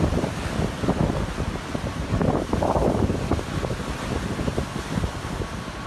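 Strong wind buffeting the microphone over the rush of surf breaking and washing in, rising in a gust about halfway through.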